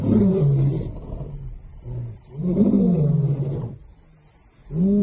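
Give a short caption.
Male lion roaring.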